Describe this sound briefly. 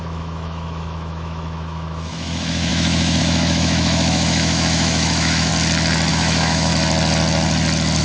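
Piper PA-32 Cherokee Six's six-cylinder engine and propeller running as the plane rolls along a dirt strip.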